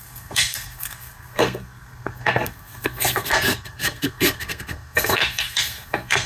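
Irregular metal clicks and scraping as a piston ring is set into the cylinder bore of an LS V8 block and squared up by pushing an upturned piston down onto it, then lifting the piston back out.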